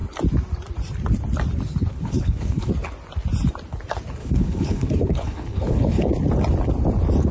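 Footsteps on a stone-cobbled plaza, about two steps a second, close to the microphone as the walker carries the camera. A low rumble grows louder in the last few seconds.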